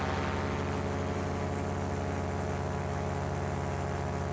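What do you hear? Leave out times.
Paramotor engine running at steady throttle in flight, its pitch unchanging, with wind hiss on the microphone that swells and fades several times.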